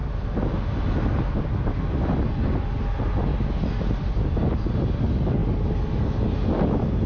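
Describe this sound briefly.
Engine of a moored river cruise boat running with a steady low rumble and hum.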